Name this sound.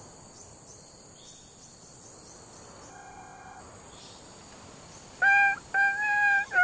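human voice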